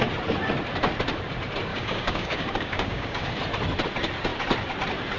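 A moving train clattering along: a steady rumble with irregular knocks and clacks of the wheels on the rails.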